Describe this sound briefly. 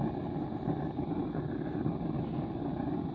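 Steady rushing of an electric blower forcing air into a small homemade furnace that is melting lead, with a few faint clicks.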